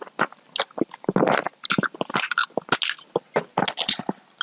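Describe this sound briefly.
Close-up chewing of a meal of rice and dal, with wet mouth sounds.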